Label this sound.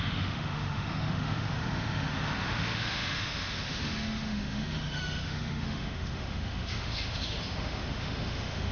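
diesel engine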